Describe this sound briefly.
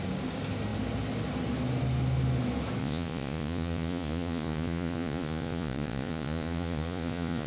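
Volvo B7RLE bus's six-cylinder diesel engine running under way, with tyre and road noise, heard from inside the passenger cabin.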